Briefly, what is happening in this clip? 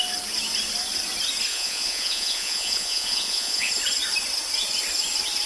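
Evening insect and bird chorus.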